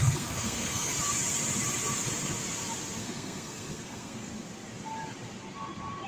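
Passenger train rolling along a far platform track: a rumble with a strong high hiss, loudest at the start and fading over the next few seconds to a quieter, steady running noise. A few short faint tones sound near the end.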